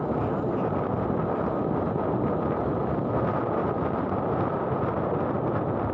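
Wind rushing over a phone microphone on a moving motorcycle, a loud steady roar that covers the road and engine noise beneath it.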